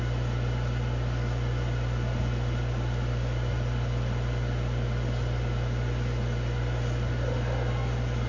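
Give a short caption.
Steady low hum of running aquarium pumps, with a faint higher whine.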